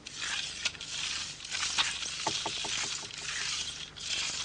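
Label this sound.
scrape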